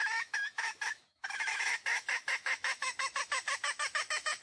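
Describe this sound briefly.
Female red junglefowl calling: one rising-and-falling note.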